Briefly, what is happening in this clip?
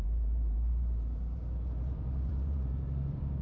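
Semi-truck heard from inside its cab on the move: a steady low engine drone with road noise that shifts in level a few times.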